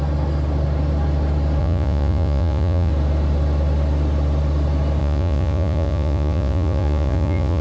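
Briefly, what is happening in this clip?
Bulldozer's diesel engine running steadily under load.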